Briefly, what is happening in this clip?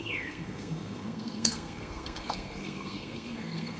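A metal spatula scrapes and knocks against a kadai while stirring onions and spices frying in oil, in scattered strokes.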